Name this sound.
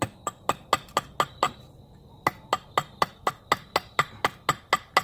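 hatchet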